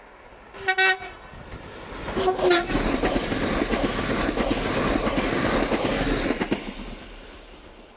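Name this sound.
train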